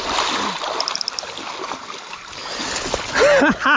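Water splashing and churning as a king salmon is scooped into a landing net in shallow river water. A voice calls out briefly near the end.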